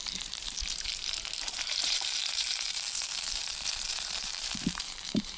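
Brook trout frying in a pan: a steady sizzle with fine crackles, swelling louder about two seconds in before settling back.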